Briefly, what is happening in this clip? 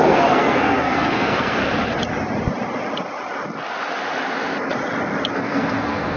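A vehicle passing by.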